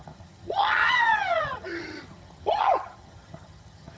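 A man's imitation of Bruce Lee's martial-arts yells. First comes a long, high-pitched wail of about a second that rises and then falls in pitch. A short, sharp cry follows near the three-second mark.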